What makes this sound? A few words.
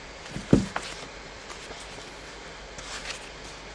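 handling noise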